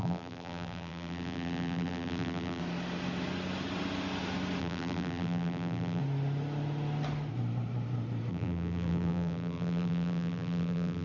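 Lamborghini Murciélago V12 running at low revs, its pitch dipping and rising a little with light throttle as the car is moved slowly out of the garage, after a short rise in revs right at the start.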